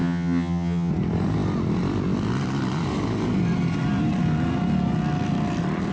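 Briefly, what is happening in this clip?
Motocross bike engines racing on a dirt track, their pitch rising and falling as riders open and shut the throttle.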